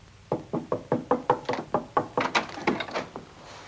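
Rapid knocking on a door: a quick run of sharp knocks, several a second, starting about half a second in and going on for nearly three seconds.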